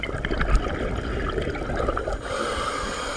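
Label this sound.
scuba regulator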